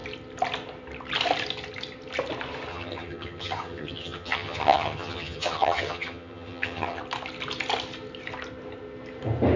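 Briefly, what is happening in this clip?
Hands squeezing and kneading wet, watery mud in a plastic tub: irregular squelching and sloshing, one wet sound after another.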